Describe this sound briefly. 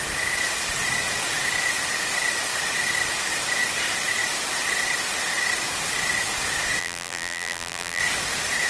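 Crickets chirping in a steady, evenly pulsed rhythm, with a soft breeze rumbling on the microphone now and then.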